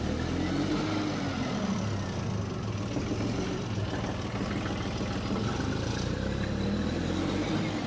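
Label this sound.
tractor engine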